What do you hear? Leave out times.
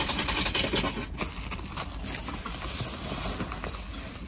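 An animal digging nonstop, its claws scratching fast and rasping.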